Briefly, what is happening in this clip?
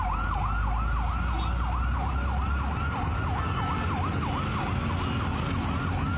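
Emergency vehicle siren sounding a rapid yelp.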